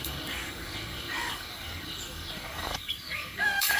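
Birds chirping and calling faintly over a steady outdoor background, then one sudden loud knock near the end.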